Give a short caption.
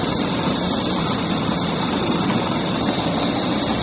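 Crickets singing: steady high trills.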